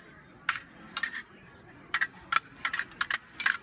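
Fencing sabres clashing blade on blade during a bout: about a dozen sharp metallic clinks, irregular and coming faster in the second half.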